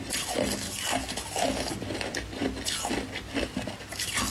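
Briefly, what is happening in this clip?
Crunching of powdery white ice being chewed, a run of irregular crisp crunches, with a metal spoon now and then scraping and clinking against a stainless steel pot.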